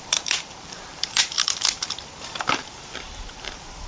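Hard dry ration crackers being broken and crunched: a string of sharp cracks, about half a dozen, in the first three seconds.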